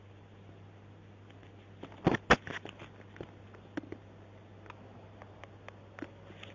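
Scattered knocks and clicks over a steady low hum: two loud knocks close together about two seconds in, then lighter irregular clicks.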